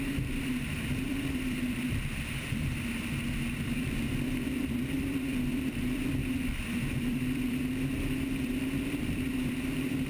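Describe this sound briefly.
Mercury Marine engines of a Motion 43GT catamaran running steadily under way, a loud drone whose pitch wavers slightly up and down, with rough rumble from wind and water on the bow-mounted microphone.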